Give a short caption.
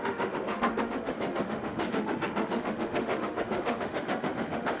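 Ex-Great Western steam locomotive working a passenger train, its exhaust beating in a fast, even rhythm over the clatter of the coaches on the rails.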